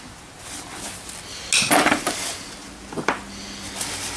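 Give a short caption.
Aluminium compressor parts and metal tools clinking and knocking on a cluttered workbench as the parts are handled.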